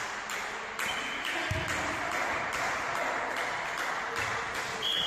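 Indoor volleyball play in a reverberant sports hall: a run of sharp taps and a couple of dull thuds as the ball is served and played, and a referee's whistle blown for about a second past the middle, with a brief toot earlier.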